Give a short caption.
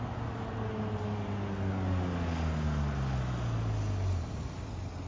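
Police motorcycle engine passing close by.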